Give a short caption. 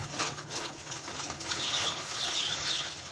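Small birds chirping in short repeated clusters over a steady low hum, with a few knocks and rattles from things being handled.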